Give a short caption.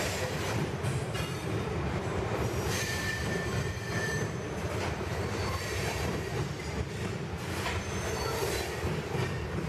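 Covered hopper cars of a freight train rolling past close by: a steady rumble of steel wheels on rail, with repeated clicks as the wheelsets cross rail joints and short high-pitched wheel squeals now and then.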